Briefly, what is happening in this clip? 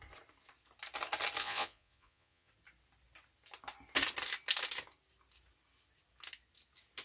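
Resealable plastic candy pouch crinkling and rustling in irregular bursts with small clicks as it is handled and pulled at to get it open.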